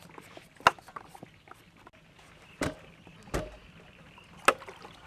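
Knives peeling green papayas, with light scraping and ticking of the blades. Four sharp knocks stand out, about a second or more apart, and the one about three and a half seconds in is a duller thump as a peeled papaya is set down in a woven bamboo basket.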